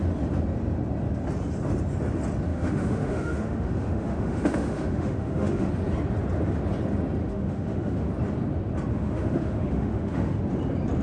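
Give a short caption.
Freight cars rolling past at a crossing.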